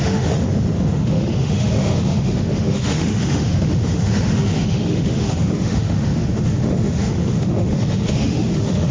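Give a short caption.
F-35B's F135 jet engine and shaft-driven lift fan roaring steadily as the jet holds a vertical hover.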